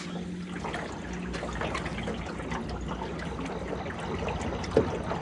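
Water trickling and lapping, over a steady low hum, with two short knocks near the end.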